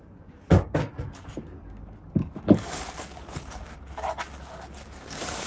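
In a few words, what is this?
plastic bag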